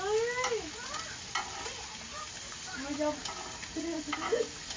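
Food sizzling on a tabletop barbecue grill, a steady frying hiss, with a few sharp clicks of utensils against the grill and a couple of short hummed sounds from the woman.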